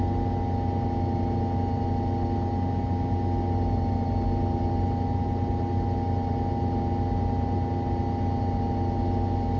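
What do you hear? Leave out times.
Rear-mounted natural-gas engine of a 2012 MAN Lion's City G NG313 CNG articulated bus, heard from directly above the engine, running at an even, unchanging speed. A steady whine sits over the engine note.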